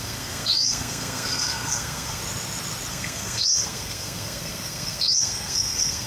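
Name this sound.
bird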